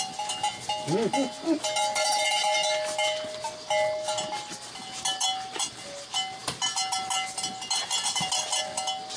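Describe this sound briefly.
Bells on cattle clanking irregularly as the animals shift about.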